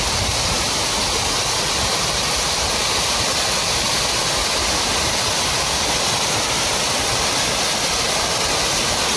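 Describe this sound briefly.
Waterfall cascading down a rock face into a pool: a steady rushing hiss of falling water.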